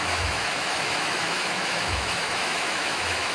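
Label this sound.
noise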